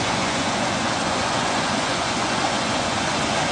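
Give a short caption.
Mountain stream rushing.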